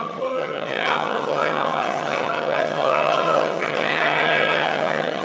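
Indistinct voices in a large hall: several people calling out and talking at once, with some drawn-out calls, all well away from the microphone.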